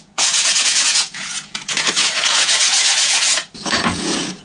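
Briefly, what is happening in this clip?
Small pieces of wood being sanded by hand.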